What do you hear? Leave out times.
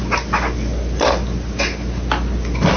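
Metal kitchen tongs clicking as they grip and let go of small cardboard tubes, with bursts of paper and cardboard rustling as the tubes are handled and tipped into a paper bag.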